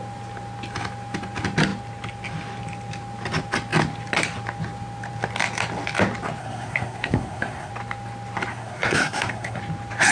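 Hands opening a taped cardboard box: scattered clicks, scrapes and rustles of cardboard and packing tape, with a few longer rasps near the end as the seal comes loose and a flap is pulled open. A faint steady tone runs underneath.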